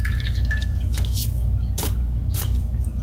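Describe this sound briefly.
Steady low background hum.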